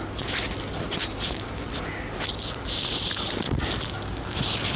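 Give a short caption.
Hands braiding long hair: soft rustles of the strands.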